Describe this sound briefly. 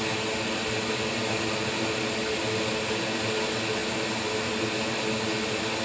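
Steady fan hum with a low steady tone running through it, unchanging throughout.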